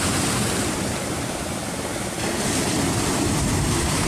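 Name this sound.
sea waves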